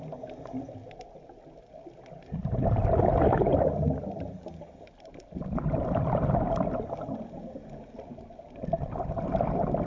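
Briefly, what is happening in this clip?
Scuba diver's exhaled bubbles gurgling out of the regulator, heard underwater.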